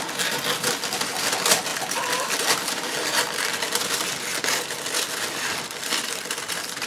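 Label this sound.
tissue paper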